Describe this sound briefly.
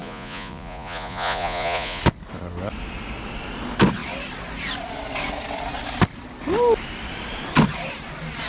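Brushless electric motors of 6S RC stunt trucks whining up and down in pitch as they accelerate and let off.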